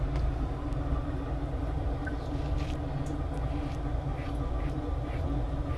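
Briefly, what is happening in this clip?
A safety razor scraping lathered stubble in a few short, faint strokes, over a steady low hum in the room.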